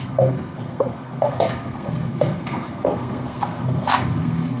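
Dry-wipe marker writing digits on a whiteboard: a string of short, irregular squeaks and ticks as each stroke is drawn, over a low room hum.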